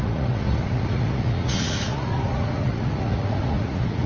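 Steady low mechanical hum, with a short hiss of air about two seconds in.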